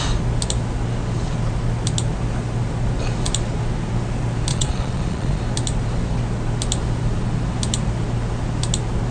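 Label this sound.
computer mouse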